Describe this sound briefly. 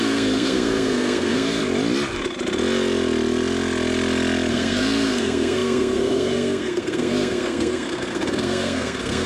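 KTM 300 two-stroke dirt bike engine revving up and down almost constantly under short throttle blips, being ridden slowly over rough, rocky trail.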